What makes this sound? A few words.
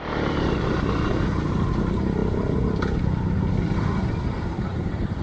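motorcycle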